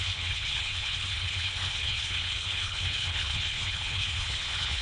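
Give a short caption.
Steady wind rush and riding noise of a BMW F800GS motorcycle at road speed, picked up by a camera mounted on the bike, with a deep rumble under a bright hiss.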